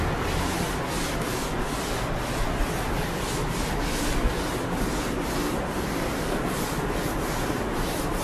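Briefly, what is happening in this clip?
Cloth duster rubbing across a chalkboard in repeated wiping strokes, erasing chalk writing.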